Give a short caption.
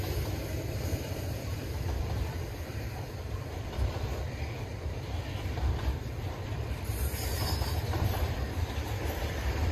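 Freight train of tank cars and double-stack container well cars rolling past close by.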